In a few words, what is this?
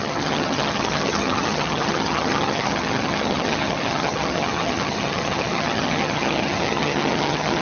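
stream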